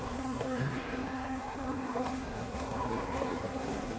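A steady mechanical rumble with a low, even hum, like a running engine.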